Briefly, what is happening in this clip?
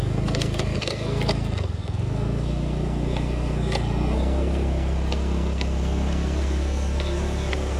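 A small motor scooter's engine runs as it is ridden along a rough dirt path, with knocks and rattles from the bumpy track.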